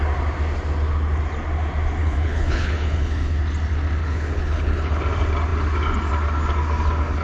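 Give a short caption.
Outdoor ambience.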